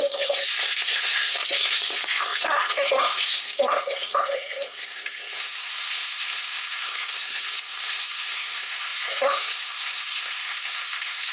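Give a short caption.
Garlic, dried chillies and sliced sausage frying in hot olive oil in a nonstick pan, sizzling and crackling as a spatula stirs and scrapes the pan.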